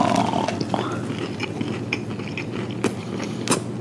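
A person biting into and chewing a plant-based hot Italian sausage, quietly, with scattered soft mouth clicks.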